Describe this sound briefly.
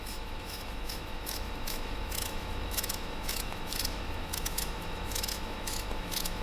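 Kitchen knife peeling a raw potato by hand.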